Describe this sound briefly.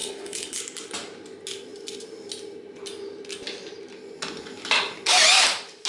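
Scattered clatter and rustling as steel-mesh scouring pads and a threaded rod are handled.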